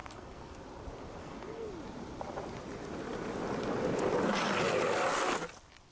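Longboard wheels rolling on asphalt, growing louder as the board approaches. About four seconds in, a loud hissing skid lasting a second and a half as the urethane slide wheels break loose sideways in a crouched, hands-down slide. It cuts off suddenly.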